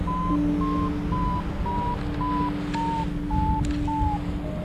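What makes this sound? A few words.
variometer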